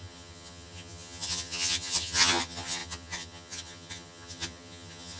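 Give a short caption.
Trading card pack wrapper being torn open and crinkled.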